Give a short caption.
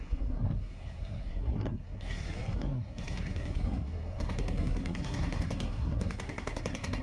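Construction machinery at work: a steady low engine rumble.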